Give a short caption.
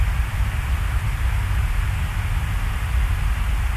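Steady, unbroken background noise: an even hiss with a deep rumble underneath, like a rain or white-noise ambience, with no change in level.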